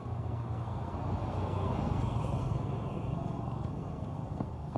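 Street traffic on a city boulevard: a steady rumble of road vehicles, swelling to a peak about two seconds in as a vehicle passes close by, then easing off, with a couple of light clicks near the end.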